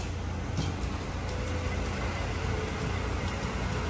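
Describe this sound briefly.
A spoon clinking sharply a couple of times in a stainless-steel mug.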